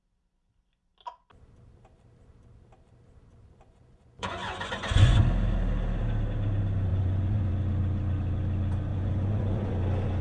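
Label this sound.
truck engine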